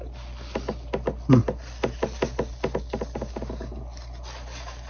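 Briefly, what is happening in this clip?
Mouth sounds of a man chewing a bite of barbecue chicken and meat patty.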